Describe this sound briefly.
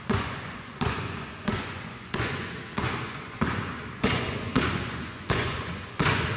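Basketball bouncing on a hardwood gym floor: a few scattered bounces.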